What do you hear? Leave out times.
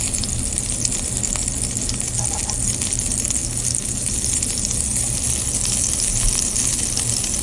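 Gram flour-coated green chilli rings sizzling in hot oil in a nonstick pan, stirred and scraped with a wooden spatula.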